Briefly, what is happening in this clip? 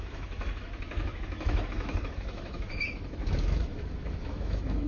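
Diesel tractor engines running.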